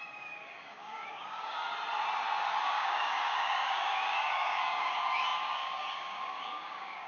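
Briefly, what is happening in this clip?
A large arena crowd cheering, screaming and whooping in many voices at once.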